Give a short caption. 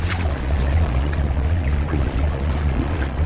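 Wind buffeting the microphone as a steady low rumble, with scattered light clicks and knocks over it.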